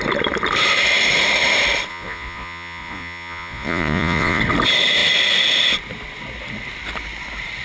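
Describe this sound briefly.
Scuba diver breathing through a regulator underwater.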